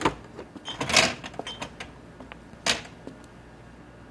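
Clicks and clatter of things being moved about in a kitchen cupboard: one sharp click, a short rattling cluster about a second in, and another sharp knock near the three-second mark.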